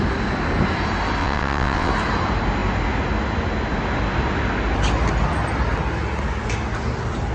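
Steady city street noise from road traffic, with a few faint clicks about five seconds in.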